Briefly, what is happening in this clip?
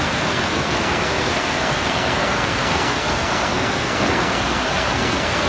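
Water from an indoor fountain's jet and cascades splashing steadily: an even, unbroken hiss.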